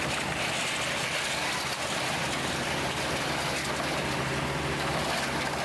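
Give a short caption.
Engine of a tractor-loader backhoe running at a steady drone.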